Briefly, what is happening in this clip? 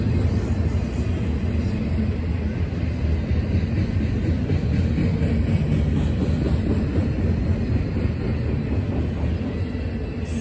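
Double-stack intermodal train's container well cars rolling past close by.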